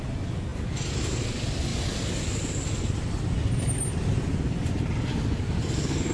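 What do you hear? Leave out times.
Busy street traffic.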